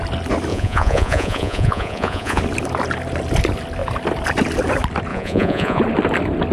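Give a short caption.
Water splashing and lapping around an inflatable packraft afloat, with many small irregular knocks and a steady hum underneath.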